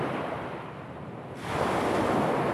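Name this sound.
ocean waves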